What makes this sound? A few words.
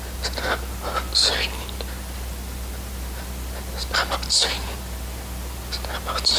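whisper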